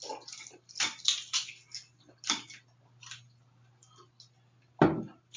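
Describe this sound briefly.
Balut eggshell being cracked and peeled by hand: many small crackles and scratchy clicks, with wet eating sounds, over a faint low steady hum.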